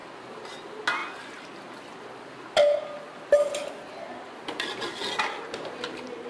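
A metal spoon clinks once against an aluminium cooking pot, then strikes it twice sharply less than a second apart, each strike ringing briefly, over a steady hiss. In the last couple of seconds the spoon stirs and scrapes through the meat and broth.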